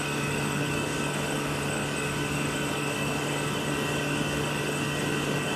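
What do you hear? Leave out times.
Skywalker FPV model plane's electric motor and propeller running at steady cruise throttle, heard from the onboard camera as a constant drone with a steady rush of air noise beneath it.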